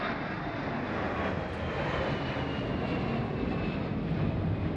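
Jet engines of a McDonnell Douglas MD-11 freighter running as it moves along the runway: a steady loud noise with a high whine that slowly falls in pitch.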